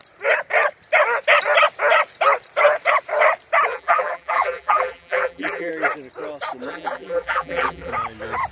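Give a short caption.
Beagles giving tongue as they run a scent trail.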